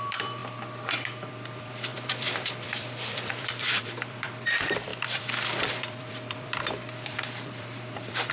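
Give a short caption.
Scattered clicks, clinks and scrapes of a socket and tools against the engine.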